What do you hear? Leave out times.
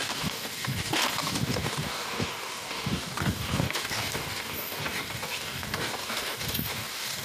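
Mountain bike riding downhill over a rocky dirt trail: tyres rolling over stones and roots, the bike rattling and knocking, with wind buffeting the microphone.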